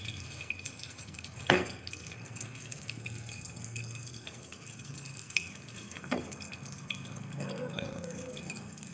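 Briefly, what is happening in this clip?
Chicken lollipops deep-frying in hot oil in a metal wok: a steady sizzle, with a metal spoon clinking sharply against the pan a few times as the pieces are lifted out.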